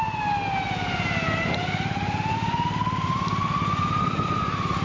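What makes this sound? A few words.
siren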